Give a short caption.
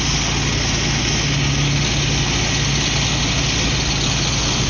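A steady low engine hum.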